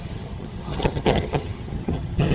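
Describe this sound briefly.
2003 Nissan Maxima's 3.5-litre V6 idling steadily, heard from inside the cabin, with scattered clicks and knocks from handling in the car.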